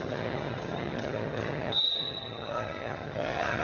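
A referee's whistle, one short shrill blast about halfway through, restarting the wrestling bout. Crowd murmur and voices fill the large hall around it.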